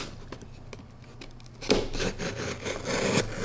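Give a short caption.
A Spyderco PM2 folding knife's blade slicing through packing tape along a cardboard shipping box's seam: uneven scraping and tearing of tape and cardboard.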